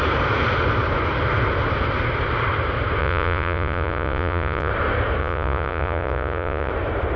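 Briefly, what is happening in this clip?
Airbus A330's twin jet engines running at high power as the airliner rolls down the runway.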